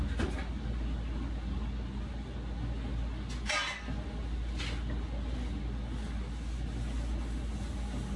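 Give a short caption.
Kitchen clatter of cookware being handled as a baking pan is got out.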